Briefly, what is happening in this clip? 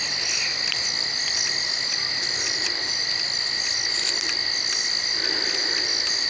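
Steady night chorus of frogs and insects, a continuous high-pitched trilling. A few faint sharp clicks are heard.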